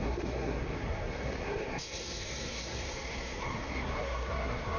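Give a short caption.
Medellín Metro trains pulling out of the station: a rising electric whine from the motors as the train gathers speed, over the rumble of wheels on the rails.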